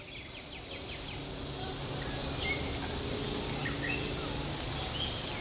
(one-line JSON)
{"title": "Disc Golf Course, Mississinewa Lake State Recreation Area, Peru, IN, USA - Campground sounds, Mississinewa Lake", "date": "2020-07-18 20:40:00", "description": "Sounds heard at the disc golf course, Mississinewa Lake State Recreation Area, Peru, IN 46970, USA. Part of an Indiana Arts in the Parks Soundscape workshop sponsored by the Indiana Arts Commission and the Indiana Department of Natural Resources. #WLD 2020", "latitude": "40.69", "longitude": "-85.95", "altitude": "236", "timezone": "America/Indiana/Indianapolis"}